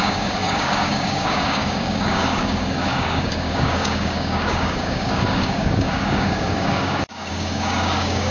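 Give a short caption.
Liebherr L556 XPower wheel loader's diesel engine running as the machine drives, its revs rising and falling in the first part.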